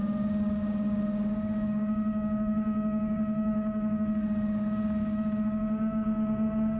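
Motors and tri-blade propellers of a 7-inch FPV quadcopter (Racerstar 2508 1200 kV motors, Dal Cyclone 7x5.6x3 props) whining steadily in cruise, recorded by the onboard GoPro Session 5. The pitch creeps slowly upward, and the motors beat against each other in a fast pulse.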